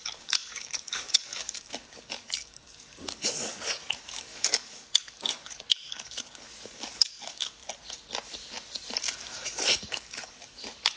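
Close-miked chewing and mouth smacking of a person eating sauce-coated food: a dense run of sharp, irregular clicks.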